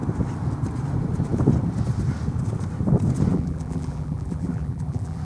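Hoofbeats of a ridden horse on grass turf: dull low thuds in the rhythm of its gait, loudest about one and a half and three seconds in.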